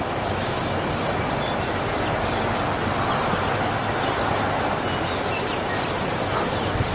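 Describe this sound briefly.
Steady rural outdoor ambience: a continuous high insect buzz over a low rumble, with a few faint short chirps.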